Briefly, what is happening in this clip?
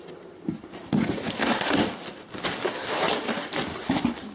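Cardboard shipping box being torn open by hand: irregular ripping and scraping of cardboard and tape.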